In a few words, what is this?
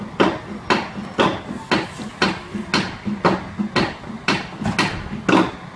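hammer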